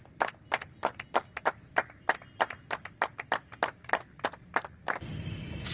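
Hand clapping: sharp, distinct claps, about five a second, from a few spectators applauding a batsman. The clapping stops a little after four and a half seconds in and a steady low rumble takes over.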